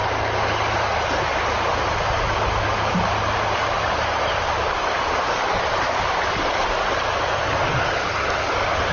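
Steady rush of river water flowing past the bank.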